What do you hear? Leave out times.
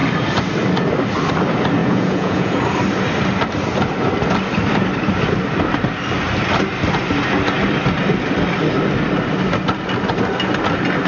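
Passing railway coaches rumbling by at close range, their wheels clicking over the rail joints.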